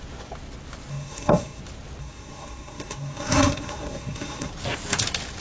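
A single sharp knock about a second in, then soft rustling of ribbon and deco mesh and a few faint ticks as hands work a pipe cleaner through the layers of a ribbon bow on a wreath.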